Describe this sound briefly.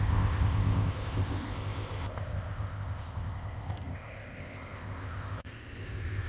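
Motor vehicle engines running and street traffic noise, in a string of short cuts.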